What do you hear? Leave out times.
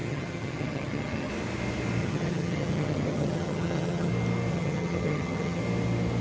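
Steady machine hum of a powered-up Doosan Puma MX1600ST CNC mill-turn lathe and its auxiliary units: a deep even hum with a faint high whine over it.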